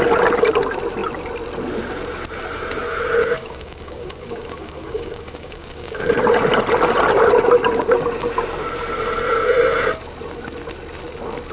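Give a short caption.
Scuba diver breathing through a regulator underwater.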